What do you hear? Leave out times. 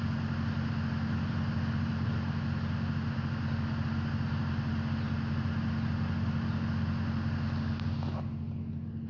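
Idling delivery truck.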